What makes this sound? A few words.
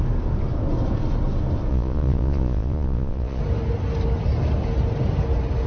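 bus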